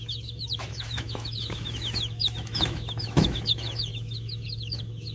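Many young chicks peeping in a brooder cage: a dense, continuous run of short, high, falling peeps. A steady low hum runs underneath, and there is one sharp knock a little past halfway.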